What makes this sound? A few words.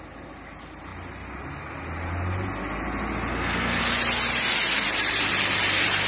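dump truck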